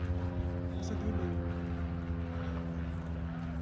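A steady engine drone holding one pitch throughout, over a low rumble.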